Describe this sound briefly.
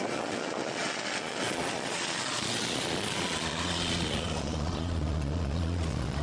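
Engines of several police touring motorcycles running as the group rides by close.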